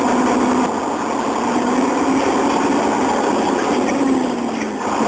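Truck engine running steadily, its pitch sagging and its level dipping briefly about four and a half seconds in.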